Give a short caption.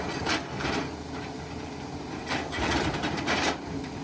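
Excavator's diesel engine running steadily, with scattered knocks and clanks of the machine at work.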